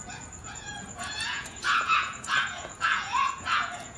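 A dog barking: a rapid string of short barks, about three a second, beginning a little under two seconds in.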